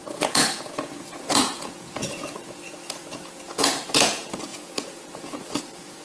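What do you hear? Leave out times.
Hands fitting a 3D-printed speaker assembly down into a metal hot chocolate tin: irregular clicks, knocks and scrapes as the parts catch and tap against the tin's rim.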